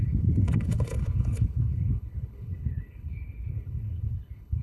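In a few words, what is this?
quail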